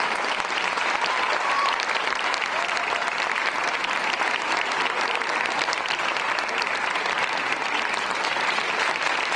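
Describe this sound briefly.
Theatre audience applauding steadily.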